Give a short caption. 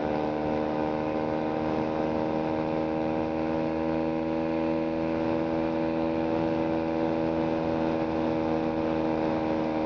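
2017 SSR SR125 pit bike's single-cylinder four-stroke engine pulling away under throttle.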